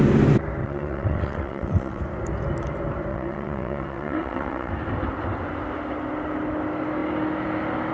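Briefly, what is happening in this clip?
Ford Mustang GT's 5.0 Coyote V8, with long-tube headers, an X and H pipe and no mufflers or resonators, pulling hard: the pitch climbs several times and drops back at each upshift.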